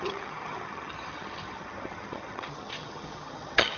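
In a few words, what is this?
owl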